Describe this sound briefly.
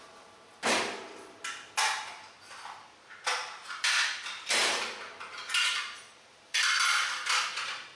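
Metal camping cookware and gear clattering and knocking on a stainless-steel table as it is handled: a string of irregular sharp knocks and clinks.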